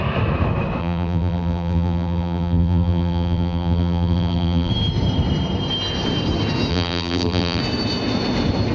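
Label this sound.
jet aircraft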